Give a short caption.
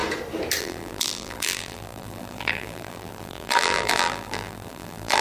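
Sharp metal clicks and clanks from a hydraulic torque wrench being handled and its square drive set down onto a socket on a steel bench.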